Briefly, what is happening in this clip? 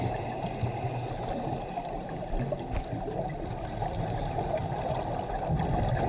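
Underwater scuba regulator breathing heard through the camera housing.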